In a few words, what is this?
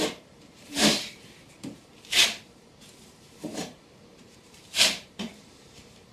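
trowel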